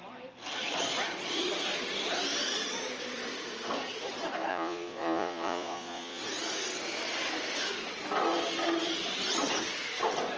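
RC Clod Buster monster trucks launching and running down a drag strip: a sudden rush of motor and drivetrain noise starts about half a second in and carries on steadily, with onlookers' voices mixed in.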